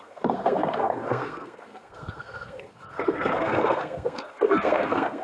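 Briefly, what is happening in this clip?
Canoe paddle strokes in moving creek water.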